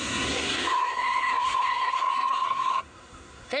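A car with a steady high-pitched squeal over loud engine and road noise, cutting off abruptly about three seconds in. A man's voice starts right at the end.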